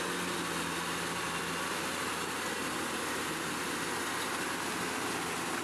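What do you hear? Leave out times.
Kubota M6040SU tractor's four-cylinder diesel engine running steadily under load while its rear rotary tiller churns through deep, wet mud.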